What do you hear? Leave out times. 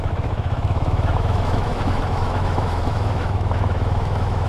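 KTM 250 Adventure's single-cylinder engine running steadily as the bike is ridden off-road.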